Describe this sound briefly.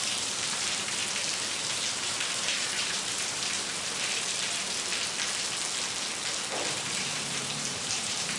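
Steady rain falling on a wet concrete rooftop, a dense, even hiss of drops splashing onto the concrete and into shallow puddles.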